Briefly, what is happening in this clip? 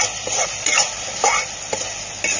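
Steel ladle scraping and knocking against an iron kadai, stirring an onion-tomato masala that sizzles as it fries.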